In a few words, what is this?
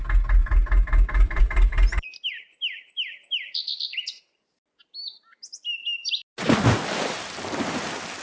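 tractor engine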